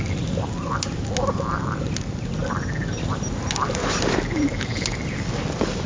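Frogs croaking in a loose chorus of short, bending calls, several a second, over a steady low background rumble, with a few sharp clicks scattered through.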